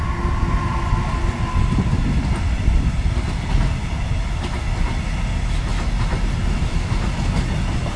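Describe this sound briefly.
BLS Cargo Vectron electric locomotive passing close by with a long intermodal train of pocket wagons carrying lorry trailers.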